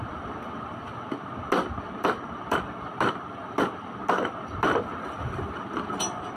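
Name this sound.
steering column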